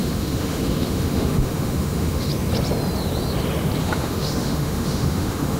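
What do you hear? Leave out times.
Small birds chirping and calling, faint, with a few louder short calls among the steady run of chirps.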